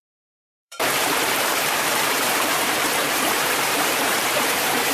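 Steady rush of cascading water, as from a fountain, starting abruptly about a second in after silence.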